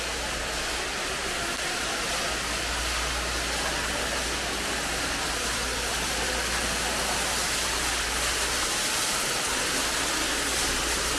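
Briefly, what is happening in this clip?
Steady rushing noise with a deep low rumble underneath, unchanging throughout, without distinct events.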